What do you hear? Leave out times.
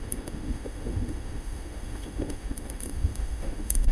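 Freshly lit kindling fire in a metal fire bowl burning over a steady low rumble, with scattered crackles.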